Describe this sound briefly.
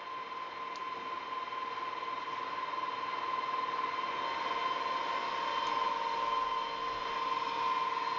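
Summit 28" x 120" engine lathe running under power.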